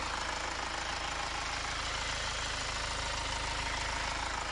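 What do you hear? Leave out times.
Diesel engine of an Iveco 72C17 truck running steadily.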